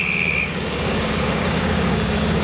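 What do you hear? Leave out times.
Vintage motorcycle engines running steadily.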